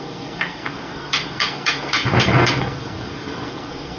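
Stove being switched on: a quick run of about six sharp clicks, roughly four a second, with a low thud among them.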